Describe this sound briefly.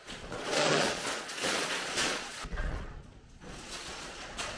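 Groceries being handled and put away.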